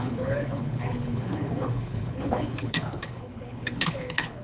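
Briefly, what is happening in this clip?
Metal fork and spoon clinking and scraping against a ceramic plate of rice and sausage, in scattered short clicks.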